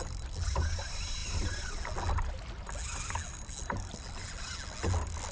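Small waves slapping against a kayak hull several times, with wind rumbling on the microphone.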